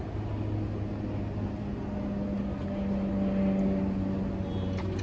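R188 subway train on the 7 line running with a steady low hum, a few low tones held under a noisy rumble. A brief high-pitched squeak comes near the end.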